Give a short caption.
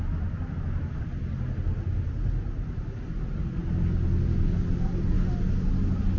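Street traffic on wet pavement.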